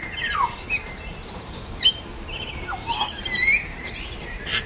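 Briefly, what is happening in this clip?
Several birds chirping and whistling in short, separate calls and quick pitch glides.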